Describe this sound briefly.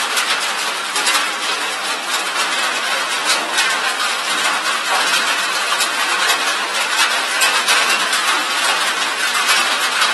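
Steady rain falling, a dense, even patter of countless drops.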